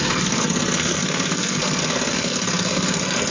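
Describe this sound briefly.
Power impact wrench hammering in bursts.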